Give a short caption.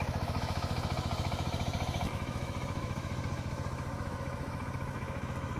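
Saifing 12 hp single-cylinder diesel engine of a two-wheel power tiller running steadily under load as its rotary tiller churns dry rice-stubble soil.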